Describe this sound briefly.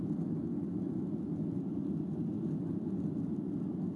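Cabin noise of a Boeing 737-800 on its takeoff roll: the CFM56-7B turbofan engines running at takeoff thrust, a steady, loud, deep noise.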